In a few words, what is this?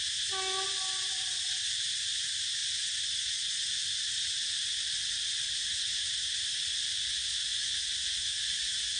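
train horn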